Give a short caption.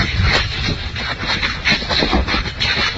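A dog and a piglet tussling: short scuffs and brief animal noises at irregular intervals over a low rumble.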